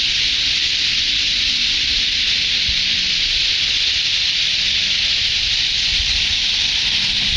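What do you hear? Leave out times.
A huge flock of starlings calling all at once, a dense, steady, high-pitched din of chatter.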